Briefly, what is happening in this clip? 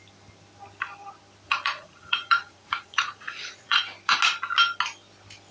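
Metal spoon clinking against a cut-glass bowl as it stirs thick chocolate sauce.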